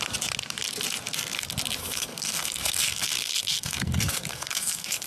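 A foil-lined plastic Oreo biscuit packet being torn open by hand, with dense, irregular crinkling and crackling of the wrapper film.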